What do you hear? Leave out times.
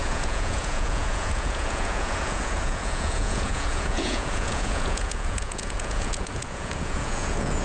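Small campfire of wet twigs burning: a steady hiss with a few faint crackles, over a low rumble. The hiss comes from the wood still being wet.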